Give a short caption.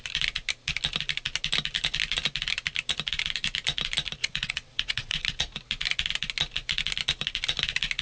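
Continuous typing on a stock Monsgeek M1 mechanical keyboard with its stock polycarbonate plate, Gazzew U4T tactile switches and Akko ASA-profile keycaps: a steady, rapid stream of keystrokes without pause.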